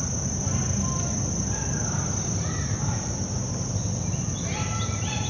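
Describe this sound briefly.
A steady, high-pitched insect trill, with scattered short bird chirps over a low background rumble.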